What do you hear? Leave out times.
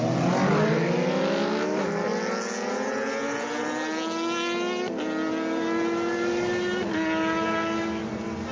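High-performance engines of superbikes and sports cars revving and accelerating hard through the gears, the pitch climbing in repeated rising sweeps and dropping back at each gear change.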